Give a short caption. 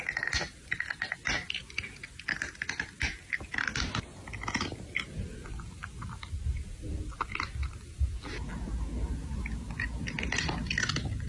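A cat chewing something crunchy close to the microphone.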